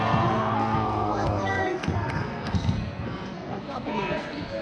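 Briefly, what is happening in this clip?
A basketball bouncing repeatedly on a hardwood gym floor during play, under steady overlapping talk and calls from players and spectators.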